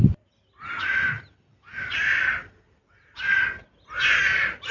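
Crows cawing: a series of about five harsh caws, each roughly half a second long, coming about once a second.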